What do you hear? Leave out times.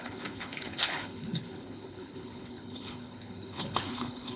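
A folded paper sheet being opened out and handled: scattered sharp crackles and clicks.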